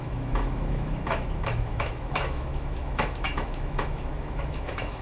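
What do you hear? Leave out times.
Pomeranian lapping milk at a small bowl, its tongue and muzzle knocking the bowl in irregular sharp clicks and clacks.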